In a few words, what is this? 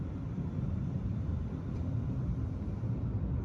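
tram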